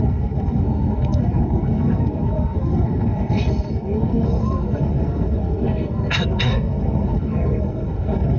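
Jeep engine running, heard from inside the cabin as a steady low rumble while the jeep creeps forward. About six seconds in there are two short, sharp sounds close together.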